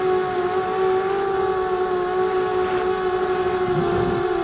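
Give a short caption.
QAV250 racing quadcopter's brushless motors and propellers whining, a steady high drone whose pitch dips and rises as the throttle changes. Wind rumble on the onboard microphone runs underneath.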